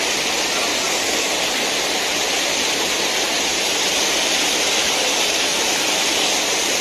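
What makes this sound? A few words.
rushing water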